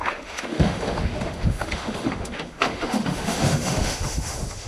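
Water slapping against a small boat's hull on the open ocean, with wind buffeting the microphone and a few irregular knocks.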